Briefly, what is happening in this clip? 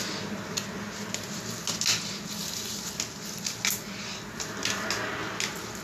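A cloth sheet face mask soaked with milk and grapefruit juice squelching wetly as it is squeezed, unfolded and pressed onto the face, with scattered small wet clicks.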